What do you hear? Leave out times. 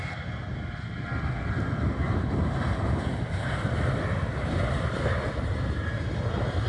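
Boeing 737-800's twin CFM56-7B turbofan engines at takeoff thrust as the jet makes its takeoff roll.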